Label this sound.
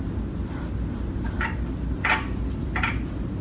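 machine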